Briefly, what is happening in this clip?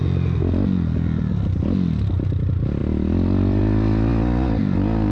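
Thumpstar 190 pit bike's single-cylinder four-stroke engine under hard riding, the revs rising and falling over and over as the throttle is worked and the gears are shifted.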